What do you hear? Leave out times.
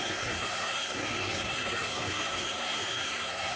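Electric hand mixer running steadily with a high whine, its beaters whisking cake batter in a glass bowl.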